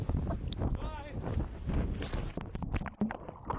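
Wind buffeting an action-camera microphone as a steady low rumble, with one short wordless vocal sound about half a second in. Several sharp knocks from handling the camera come in the last second or so.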